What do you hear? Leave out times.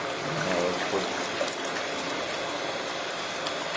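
Quadro Ytron Jet Mixer running in a stainless steel tank, churning water and granulated sugar with a steady hum under the rush of liquid. A few knocks and clinks of a metal scoop against the tank.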